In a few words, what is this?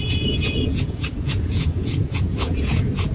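hair brush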